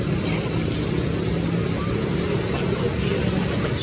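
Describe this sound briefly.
Steady low hum with a high hiss.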